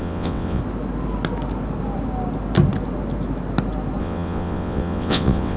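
Small, separate clicks and taps of a tiny keychain folding multi-tool being handled as fingernails pry a blade out of its stainless, plastic-scaled frame. There are about six clicks, irregularly spaced, and the sharpest comes near the end.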